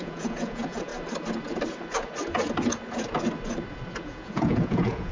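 Hand-tool work on a go-kart's steel chassis: bursts of rapid clicking as a fastening is worked, with a louder clatter about four and a half seconds in.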